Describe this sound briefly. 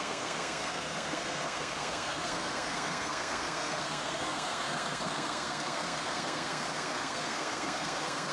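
Small waterfall splashing over a rock ledge.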